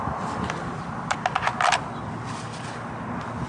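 Steel .223 AK magazine clicking against the Zastava M90's magazine well as it is worked into place: a quick run of five sharp clicks a little before halfway, then one small click near the end. The tight magazine is not yet latching.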